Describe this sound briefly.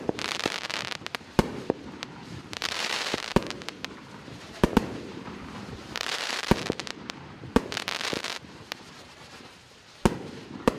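Consumer firework cake firing.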